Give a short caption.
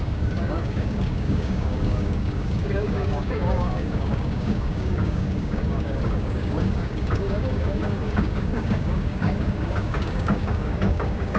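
Underground metro station ambience: a steady low rumble, with scattered footsteps and the chatter of passengers.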